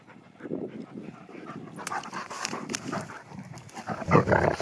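Two dogs play-fighting on grass, panting and scuffling, with a louder burst of noise about four seconds in.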